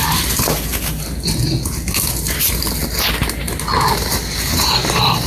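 Neapolitan Mastiff puppy rummaging and mouthing at a fabric bag: scattered sharp clicks and rustles, with a few short soft sounds from the puppy between them.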